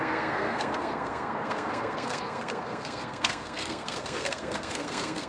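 Busy street-market background noise with faint distant voices, over which come a scatter of small clicks and rustles as a crepe is folded and handled at the stall; one sharper click stands out about three and a half seconds in.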